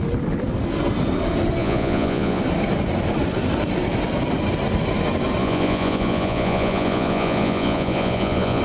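London Underground Central Line 1992 stock tube train running past at close range, its wheels rumbling on the rails under a steadily rising traction-motor whine as it picks up speed.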